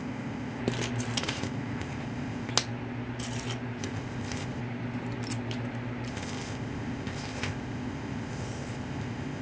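Loose plastic Mega Bloks building pieces clicking and clattering against each other and the table as a hand sifts through the pile, in scattered small clusters with one sharper click about three seconds in.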